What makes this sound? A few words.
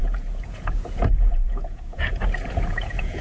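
kayak paddle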